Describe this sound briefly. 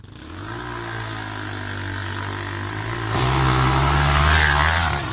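Yamaha XT125 single-cylinder four-stroke dirt bike engine revving under load while climbing a steep hill.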